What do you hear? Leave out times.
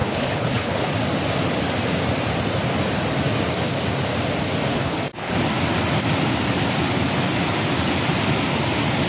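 Floodwater of the Valvanti river rushing over rapids: a steady, even rush of fast-flowing water.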